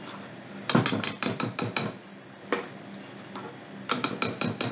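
Wire whisk beating batter and knocking against the side of a stainless steel mixing bowl: runs of quick metallic clinks, about five or six a second. The first run stops about two seconds in, and a faster run starts near the end.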